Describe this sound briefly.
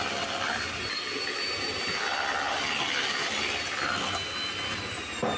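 Electric hand mixer running with a steady high whine, its beaters churning through creamed butter and sugar with egg in a stainless steel bowl.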